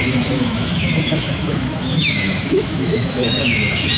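A bird calling repeatedly, about once a second. Each call drops quickly in pitch and then holds a short high note, over a low background murmur.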